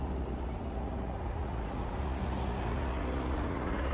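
Steady low rumble of an idling engine and road traffic.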